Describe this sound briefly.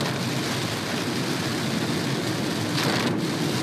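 Heavy rain beating on the roof and windscreen of a moving vehicle, heard from inside the cabin: a steady wash of noise with occasional brief louder spatters.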